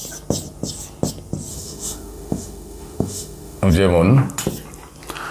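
Felt-tip marker writing on a whiteboard: a run of light, irregular taps and strokes as letters are drawn. A short spoken word about three and a half seconds in is the loudest sound.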